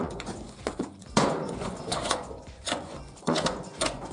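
Kick-start lever on a 50 cc four-stroke scooter worked by hand, clunking as it is pushed through and springs back, a few strokes a second or two apart. The kick-start mechanism has just been cleaned and greased, and the lever is returning to its rest position again.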